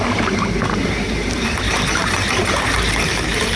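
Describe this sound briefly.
Small waves lapping at a pebble lake shore, with a low rumble and faint ticks and rustles from a spinning reel and line being handled.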